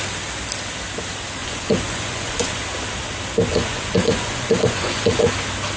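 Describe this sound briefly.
Soft, dull knocks from handling a plastic syringe.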